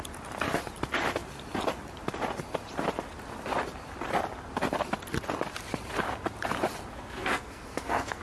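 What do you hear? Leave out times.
Quick, even footsteps in snow on a trail, a brisk walking pace.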